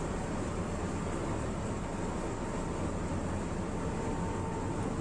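Ship's MAN B&W auxiliary diesel generator engine running steadily under a loud, even engine-room din with a low hum. The sound cuts off abruptly near the end.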